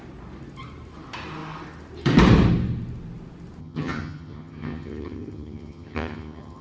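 A few dull thuds with a short echo, the loudest about two seconds in, and two smaller ones later.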